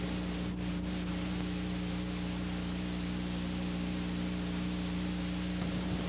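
Steady electrical hum over an even hiss, the noise floor of an old film or tape transfer with no other sound, broken only by a couple of faint clicks about half a second in.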